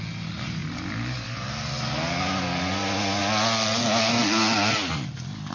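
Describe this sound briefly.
Enduro motorcycles ridden hard across a grass special test, engines revving up and down with the throttle and gear changes.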